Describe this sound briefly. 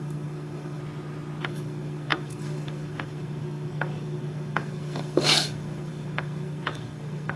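Yellow lumber crayon marking walnut boards.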